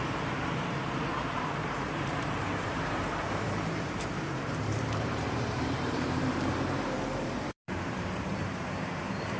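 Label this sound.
traffic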